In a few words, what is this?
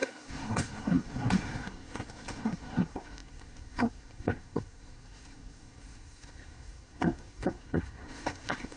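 digging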